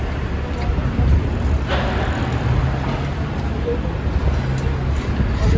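Busy city street traffic: a steady low rumble of idling and passing vehicles, with a sharp knock about one and a half seconds in.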